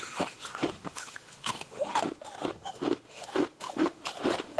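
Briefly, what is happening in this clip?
Close-up crunching and chewing as a person bites into and chews a crisp, thin pastry sheet.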